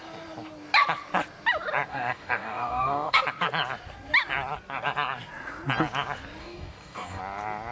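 A small puppy whining and yipping, several short high-pitched cries, while it is held up and mouths at a man's face.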